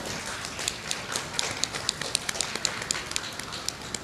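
Scattered sharp clicks, a few a second and irregular, over a faint murmur of a hall.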